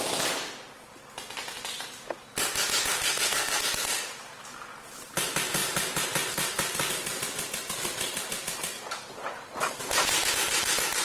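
Paintball markers firing rapid strings of shots in several long bursts, with brief lulls between.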